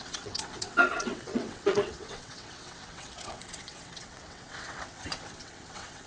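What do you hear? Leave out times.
Hot oil sizzling steadily in a frying pan as breaded patties fry, with light clicks of plastic-tipped tongs turning them.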